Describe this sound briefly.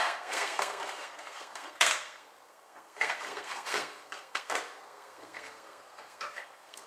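Irregular clicks, knocks and scuffs of hands and knees working on an acrylic shower pan, with a few sharp clicks standing out.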